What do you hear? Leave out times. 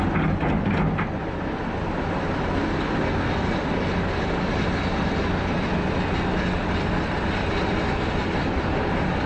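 Steady drone of heavy-equipment diesel engines while an excavator loads topsoil into a steel dump-truck bed.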